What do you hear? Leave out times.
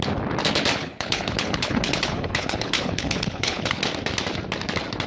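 Sustained automatic gunfire.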